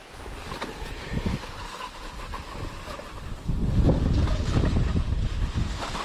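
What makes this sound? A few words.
wind noise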